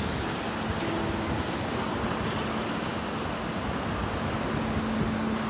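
Steady wind and sea-surf noise, with a few faint low handpan notes ringing on beneath it: one starts about half a second in, a higher one sounds briefly soon after, and the low one returns near the end.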